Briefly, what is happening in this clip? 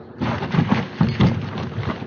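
Irregular rustling and clattering of litter being picked up and handled, with short knocks and crinkles coming in uneven bursts.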